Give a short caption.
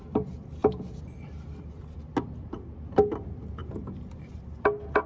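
Metal parts knocking and clinking as the Massey Ferguson MF285's PTO clutch pack assembly is worked onto its output shaft inside the cast-iron rear housing: about seven sharp knocks at uneven intervals, several with a short ring.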